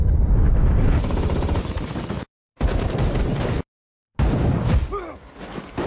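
Rapid automatic gunfire in a dense volley, cut off abruptly twice by brief moments of dead silence, then resuming more raggedly.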